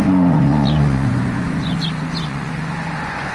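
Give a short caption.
G-Power-tuned BMW M3 (F80) twin-turbo inline-six accelerating away.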